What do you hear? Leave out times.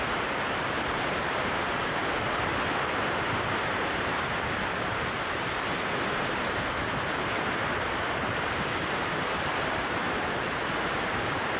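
Calm sea at very low tide.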